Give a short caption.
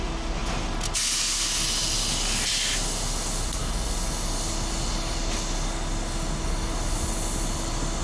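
CSX Geep diesel-electric locomotives rumbling at low power as they creep through the yard.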